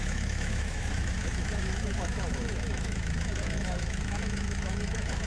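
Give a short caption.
Engine of a self-propelled boom sprayer running steadily as it moves through the crop.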